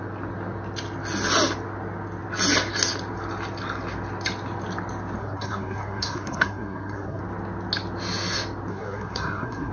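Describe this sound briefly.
Close-up chewing and mouth sounds of a person eating shawarma by hand: soft wet smacks and clicks scattered throughout. A steady low hum sits underneath.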